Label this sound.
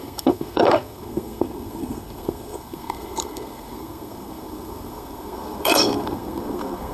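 tools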